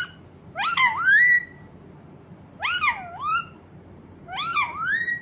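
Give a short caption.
Rose-ringed parakeet calling.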